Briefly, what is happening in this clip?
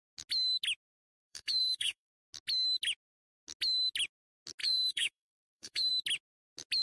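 Looped lure recording of a prenjak (ciblek klawu) call.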